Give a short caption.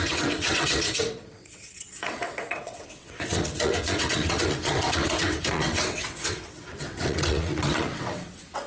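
A hand tool scraping and rasping wood in quick back-and-forth strokes inside a narrow groove, in two spells.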